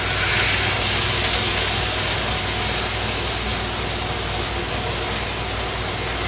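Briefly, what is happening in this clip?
Ground-beef patties and sliced onions sizzling on a Blackstone flat-top griddle while the patties are pressed flat.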